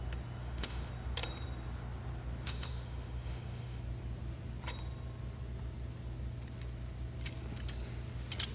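Sharp metallic clicks and taps, about half a dozen spread out with a quick pair near the end, as a Knipex pliers wrench grips and bends steel lock tabs up against the flywheel bolt heads. A steady low hum runs underneath.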